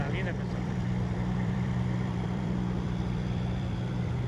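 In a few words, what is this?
truck engine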